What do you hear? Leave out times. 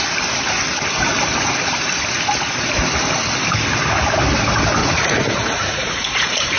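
A small forest stream trickling steadily.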